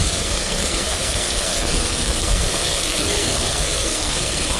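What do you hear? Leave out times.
Chopped tomatoes and onions frying in oil in an aluminium pot, a steady sizzle.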